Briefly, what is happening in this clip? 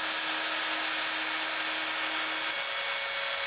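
Home-built CNC router's spindle motor running steadily with a high whine while its bit carves hard foam.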